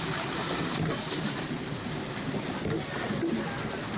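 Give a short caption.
Pedal boat moving on the water: a steady wash of water.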